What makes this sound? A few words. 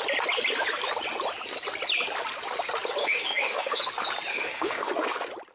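water splashing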